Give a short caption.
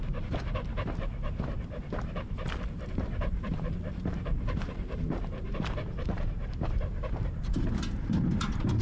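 Standard schnauzer panting steadily close by as it walks.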